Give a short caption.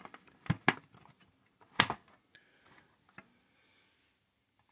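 AA rechargeable batteries being pushed into the plastic battery compartment of a Panasonic RF-2400 portable radio: a series of sharp clicks and knocks in short clusters.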